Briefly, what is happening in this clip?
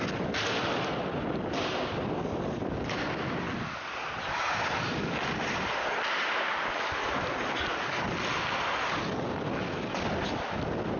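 Ice hockey play heard close up from a goalie's mask: skate blades scraping the ice and sticks and puck clacking, with several sharp knocks over a steady rushing noise.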